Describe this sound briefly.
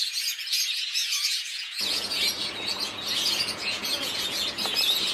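Birds chirping: a quiet, steady chorus of many small, high chirps.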